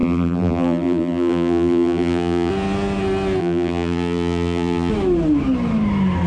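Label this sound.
motorcycle engine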